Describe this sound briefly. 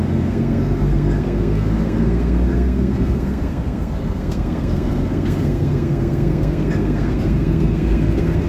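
Volksbus 17.230 OD bus's diesel engine idling steadily with a low rumble.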